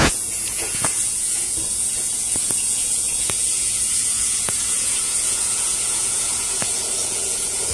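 A steady high hiss that starts with a click and cuts off near the end, with a few faint ticks scattered through it.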